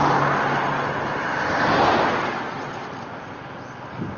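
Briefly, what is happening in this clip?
Motor vehicles passing on a road.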